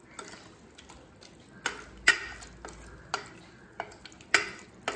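A spoon stirring and scraping through soaked toor dal, tomatoes and spices in a metal pressure cooker pot, with irregular clinks against the pot's side.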